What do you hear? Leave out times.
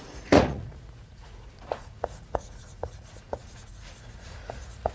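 Dry-erase marker writing on a whiteboard: an irregular string of short taps and strokes.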